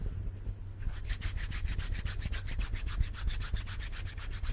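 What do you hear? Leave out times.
Bare hands rubbing together and brushing right up against a Blue Yeti microphone: fast, continuous rubbing strokes with a deep rumble from the closeness to the mic.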